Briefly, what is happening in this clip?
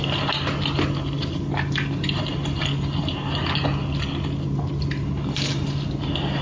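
Close-miked chewing of pizza.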